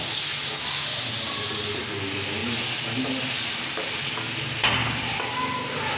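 Chicken pieces sizzling in hot oil in an aluminium karahi while being stirred with a wooden spoon, a steady frying hiss. A single sharp knock stands out about four and a half seconds in.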